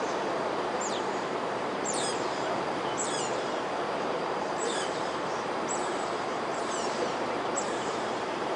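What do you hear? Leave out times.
Smooth-coated otters chirping.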